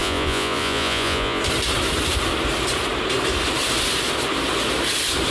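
Plastic wrapping rustling and crinkling as a metal planter is pulled out of its plastic bag, with several short crinkles and a louder one near the end, over a steady background hiss.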